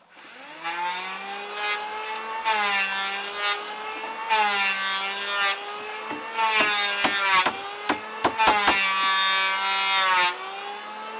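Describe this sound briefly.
Hammer nailing down wooden roof boards.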